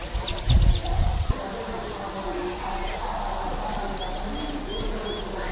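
Young Ongole bull pawing and scraping at straw-covered dirt with a front hoof, with a short low rumble about half a second in. A small bird chirps in two runs of four quick notes, one near the start and one past the middle.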